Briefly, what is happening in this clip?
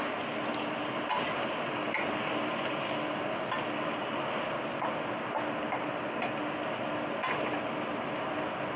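Vegetables and squid sizzling as they stir-fry in a wok.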